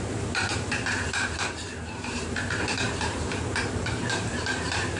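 Metal spoon stirring yogurt in a bowl, clinking against the bowl's sides about three times a second with a brief lull about two seconds in.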